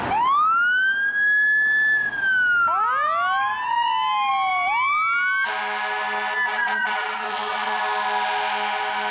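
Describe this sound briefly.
Fire engine's siren wailing in rising and falling sweeps.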